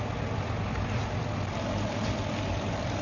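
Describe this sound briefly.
Chicken, liver and vegetable stew sizzling in a frying pan over a gas burner as a metal spoon stirs it, under a steady low hum.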